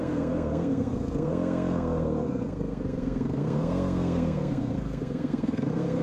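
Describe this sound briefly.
Stock Honda CRF450X single-cylinder four-stroke dirt bike engine running under way on a bush trail, its revs rising and falling over and over as the throttle is worked.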